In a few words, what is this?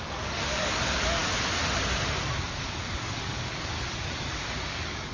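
fountain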